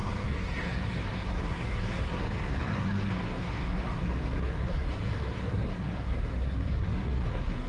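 Steady low background rumble, with no distinct knocks or clicks.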